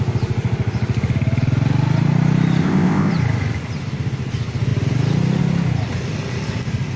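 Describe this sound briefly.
Engines of passing road traffic, likely small motorcycles, droning past.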